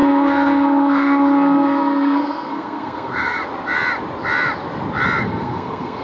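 WAP-4 electric locomotive's horn sounding one long steady note for nearly three seconds, then cutting off. A crow caws over and after it, about seven short caws in two groups.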